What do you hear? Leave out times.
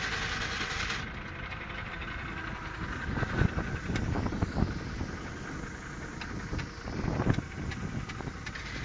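An engine running steadily, with a constant high whine over the hum.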